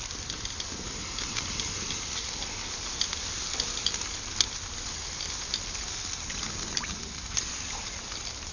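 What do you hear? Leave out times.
Thin vinegar mop sauce sizzling on chicken over hot charcoal as a cotton basting mop dabs it on: a steady hiss with many small sharp crackles and pops.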